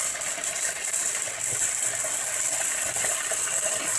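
Whole golden pomfret frying in oil in a pan, a steady quiet sizzle.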